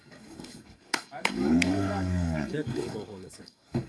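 A Holstein dairy cow moos once, a long low call lasting about a second and a half that rises and then falls in pitch. A sharp knock comes just before it.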